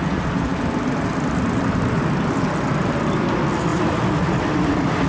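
Steady rumble of city street traffic, with no distinct events standing out.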